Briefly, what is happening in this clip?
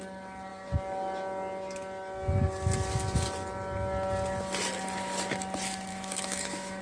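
Dry leaves rustling and crackling as a dog shifts and rolls on them while being petted, with low thumps from handling close to the microphone. A steady droning hum runs underneath.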